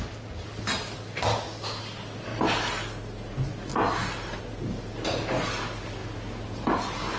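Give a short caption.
Kitchen knife slicing raw chicken breast into thin strips, the blade knocking sharply on a wooden cutting board at uneven intervals, about a dozen times.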